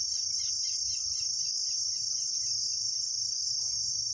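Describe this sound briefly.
Insects trilling in a steady, high-pitched chorus.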